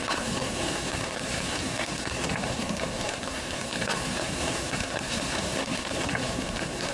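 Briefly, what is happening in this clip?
A wooden cabin burning in full flame: a steady rush of fire with frequent sharp crackles and a few louder pops from the burning timber.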